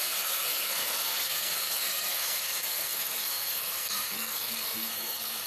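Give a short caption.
Water poured into a hot kadhai of oil-fried, spiced potatoes, hissing and sizzling as it hits the hot oil and turns to steam, the hiss slowly dying down as the water heats.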